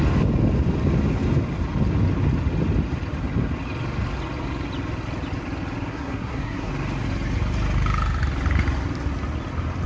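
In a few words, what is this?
vehicle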